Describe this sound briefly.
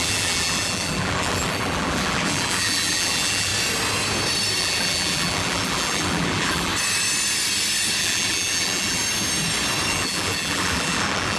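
Railroad tank cars of a freight train rolling past close by: a steady rumble and clatter of steel wheels on the rails, with high wheel squeal holding several thin steady tones.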